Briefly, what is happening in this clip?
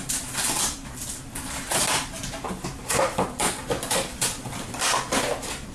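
Packs of 2019-20 Upper Deck O-Pee-Chee hockey cards being torn open, their wrappers crinkling, and the cards handled and set down, in a string of irregular sharp rustles and crackles.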